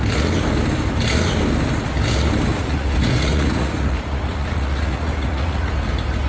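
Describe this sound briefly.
1964 Ford Thunderbird's original 390 four-barrel V8 running through its dual exhaust.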